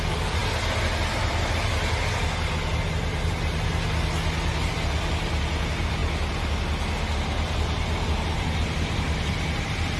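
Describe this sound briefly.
Scania R tractor unit's diesel engine idling steadily, a constant low hum.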